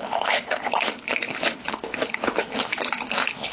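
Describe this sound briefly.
Close-miked chewing of crispy fried cheese balls.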